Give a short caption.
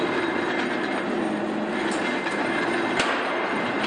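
Charcoal briquette press running: a loud, steady mechanical din from its drive.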